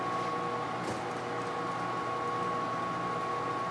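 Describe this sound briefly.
Leblond Makino servo shift lathe running steadily at 45 RPM spindle speed, a steady hum of the main motor and geared head.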